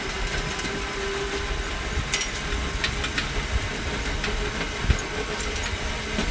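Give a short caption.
A home-built electric rail vehicle pulls away from a standstill and rolls along the track.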